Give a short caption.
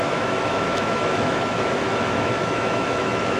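Steady background hiss and hum with a thin, unchanging whine over it; nothing starts or stops.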